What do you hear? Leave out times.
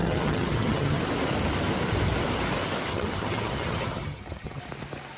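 Steady rain falling.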